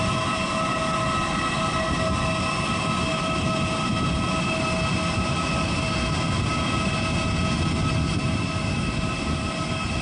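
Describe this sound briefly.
Parked Airbus A320 airliner running with a steady whine: several steady high tones over a low rumble.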